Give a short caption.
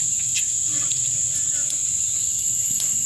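Steady high-pitched drone of insects in tropical forest. About five sharp snaps from a small wood fire.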